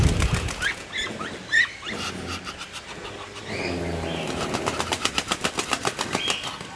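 A duck held upside down by its legs flaps its wings, struggling, in two bouts of rapid beats at about ten a second. The first bout comes right at the start and the second runs from about four seconds in to nearly seven.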